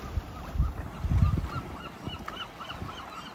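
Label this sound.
birds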